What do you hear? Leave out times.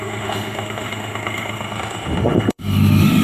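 Small river boat's engine running steadily under way.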